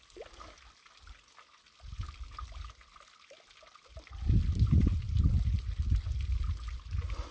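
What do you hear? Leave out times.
Wind gusting over the microphone in irregular low rumbles that come and go.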